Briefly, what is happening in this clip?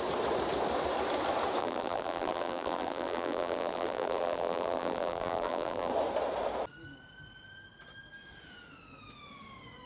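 Gauge 1 Aster Rebuilt Merchant Navy live-steam locomotive running past.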